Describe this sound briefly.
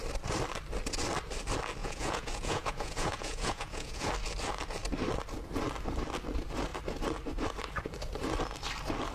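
Close-up chewing of mouthfuls of shaved ice, a dense, continuous run of crisp crunches and crackles.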